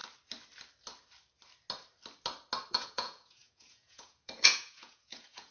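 A hand kneading and squeezing a wet grated-cauliflower and egg mixture in a glass bowl: a quick run of squishing and clicking strokes, about three or four a second, that pauses briefly in the middle and comes back louder.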